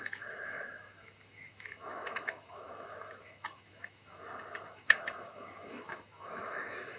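Soft breathy sounds close to the microphone, four of them about a second each. They are broken by a few sharp clicks of plastic Rubik's cube pieces being handled, the loudest about five seconds in.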